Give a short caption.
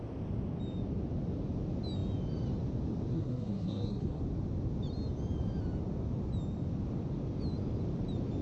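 Steady noise of wind on the microphone and ocean surf, with many short, high seagull calls scattered through it.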